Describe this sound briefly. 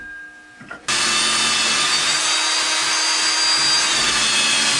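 Electric woodworking power tools start and stop several times, each motor running with a steady whine and several dying away with a falling pitch as they wind down.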